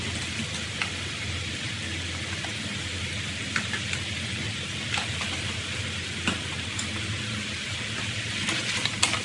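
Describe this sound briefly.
Beef slices and black mushrooms sizzling in a thin sauce in a metal wok, with a steady hiss. A wooden spatula scrapes and knocks against the pan in two spells of stirring.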